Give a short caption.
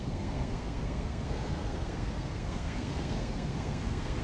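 Big ocean surf breaking continuously, a steady low rush of whitewater, with wind buffeting the microphone.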